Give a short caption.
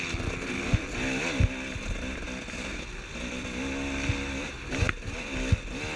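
Dirt bike engine revving hard at race pace, its pitch repeatedly climbing and dropping as the rider works the throttle and gears, with scattered sharp knocks.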